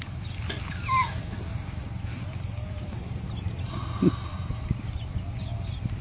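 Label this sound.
goat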